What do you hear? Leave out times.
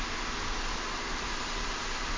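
Steady rain with a low traffic rumble.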